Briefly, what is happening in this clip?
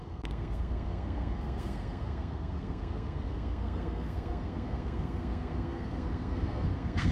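Diesel city buses moving through a bus interchange, engines running and tyres rolling.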